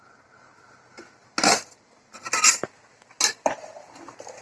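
Metal kitchen pots and utensils clattering: a few sharp knocks and clanks about one and a half to three and a half seconds in, then lighter rattling.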